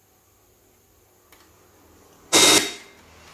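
Victor RC-QW10 boombox's FM tuner being stepped through the band by button presses. After a faint click, a short, loud burst of noise comes from the speaker near the end and dies away within half a second.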